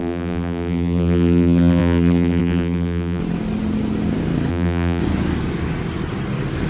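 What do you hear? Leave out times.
An engine droning as it passes.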